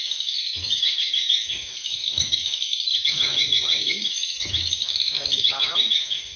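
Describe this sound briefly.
Swiftlet calls, a dense, high chirping that never lets up, inside a swiftlet house fitted with tweeter speakers that play such calls to lure the birds.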